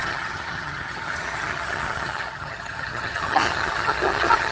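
Water rushing steadily along a sailing yacht's hull under way. From about three and a half seconds in, sharper splashes and gurgles come on top of it.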